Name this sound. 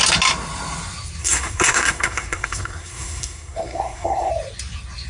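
hand tool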